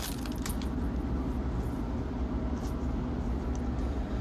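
A steady low hum, with a few short crinkles of a foil trading-card pack wrapper in the first second.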